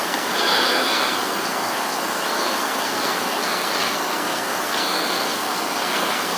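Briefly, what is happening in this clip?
Outdoor night ambience.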